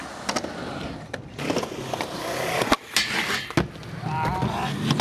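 Skateboard wheels rolling on concrete, with several sharp clacks of the board; the loudest clack comes about three seconds in. After it comes a bright scraping stretch of the trucks grinding along a steel flat rail.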